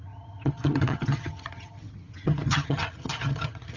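Makeup products and their packaging being handled on a table: light rustling and small clicks, with one louder knock about two and a half seconds in as something is set down.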